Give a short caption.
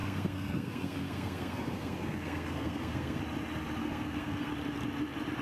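Kawasaki ZX-10 sport bike's inline-four engine running at road speed under wind rush.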